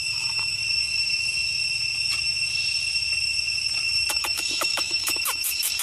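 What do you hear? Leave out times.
Insects droning in the forest, a steady high-pitched whine held at a few fixed pitches.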